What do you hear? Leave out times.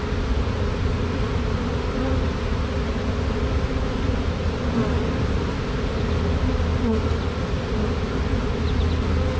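A swarm of honey bees buzzing in a steady, many-layered hum as the shaken swarm walks into its new hive box, with three brief louder buzzes.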